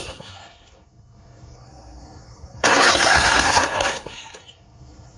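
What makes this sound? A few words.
lawn mower engine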